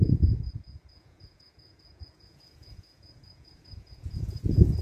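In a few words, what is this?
cricket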